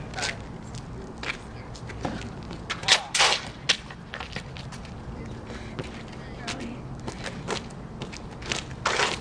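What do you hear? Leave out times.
Freeball rally on an asphalt court.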